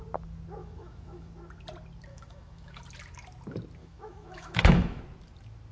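Water gushing briefly at a kitchen sink about four seconds in, the loudest sound, after scattered light knocks and clinks as things are handled at the sink.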